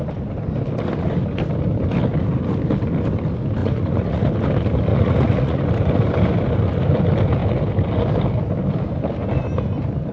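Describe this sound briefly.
Wheels of a rolling suitcase rumbling steadily over an asphalt path, with occasional small clicks.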